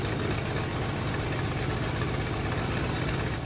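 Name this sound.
aircraft engine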